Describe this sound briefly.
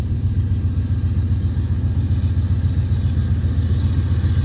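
Freight train's diesel locomotive engine running with a steady low rumble, growing louder as the train approaches.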